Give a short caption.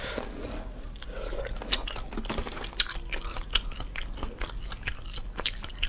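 Close-miked eating: cooked crayfish shells cracking and being pulled apart by hand, with chewing and crunching between many irregular sharp cracks.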